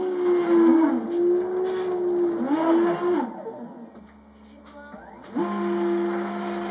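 Stepper motors of a home-built CNC router gantry whining on a dry run without cutting: steady tones with rising and falling pitch sweeps as the axes speed up and slow down, a break of about two seconds midway, then a steady run that cuts off sharply near the end.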